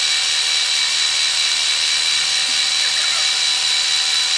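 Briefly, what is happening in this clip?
Milling machine spindle running an end mill through a metal part: a steady high-pitched whine with hiss.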